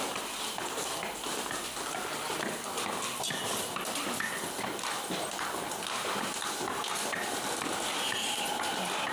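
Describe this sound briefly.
Electric commuter train pulling out of a station.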